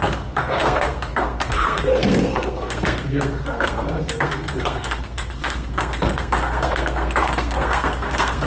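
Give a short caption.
Table tennis multiball drill.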